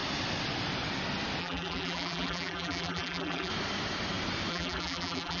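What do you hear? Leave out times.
Pressure washer running steadily, its water jet spraying with a continuous rushing hiss.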